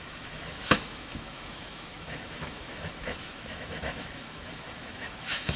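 Steel medium-point Bock nib of a Pineider Avatar fountain pen writing on Clairefontaine 90 gsm paper: a faint scratching of nib on paper, with a sharp tap about a second in and a louder stroke near the end.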